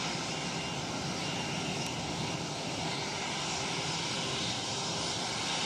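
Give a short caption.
Airbus A321's twin jet engines running steadily at low power as the airliner taxis close past.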